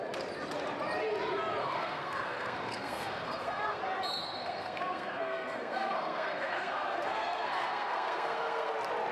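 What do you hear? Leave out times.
Gymnasium crowd din during a high school basketball game: many voices talking and calling out at once, echoing in the hall, with a basketball being dribbled on the hardwood floor.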